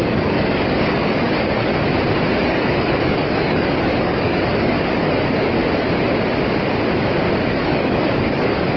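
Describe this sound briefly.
Steady rush of a river in flood, brown water pouring over a falls.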